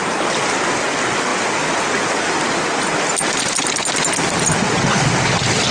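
Shallow river running over rocks and riffles: a steady rush of water. About three and a half seconds in, a quick run of sharp clicks lasts for about a second.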